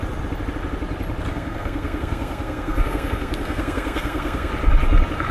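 Single-cylinder motorcycle engine running at a steady, even low speed. A brief low thump comes about four and a half seconds in.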